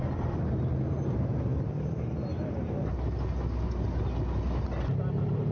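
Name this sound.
bulldozer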